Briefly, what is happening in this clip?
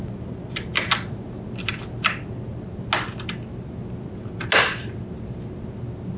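Scattered small plastic clicks and taps as a refrigerator door buzzer is unclipped from its plastic display housing and its wire-harness connectors are worked free with a small screwdriver.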